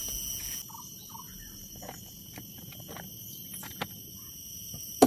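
Steady high-pitched chirring of an insect chorus, with a few faint scattered clicks and one sharp click about five seconds in.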